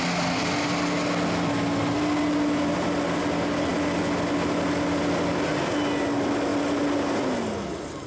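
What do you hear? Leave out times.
Case IH WD2303 self-propelled windrower running at mowing speed, its engine and cutting header making a loud, steady drone with a couple of steady hums as it approaches and passes close.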